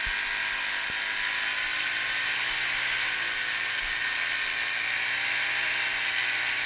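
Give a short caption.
String trimmer running steadily with a constant whir as its line edges grass along a concrete sidewalk.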